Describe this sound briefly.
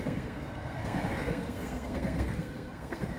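Container freight train wagons passing close at speed: a steady rumble of wheels on the rails with a few sharp clacks.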